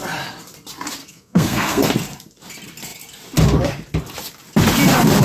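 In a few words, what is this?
cardboard box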